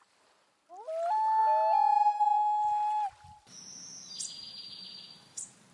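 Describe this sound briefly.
Common loon wailing.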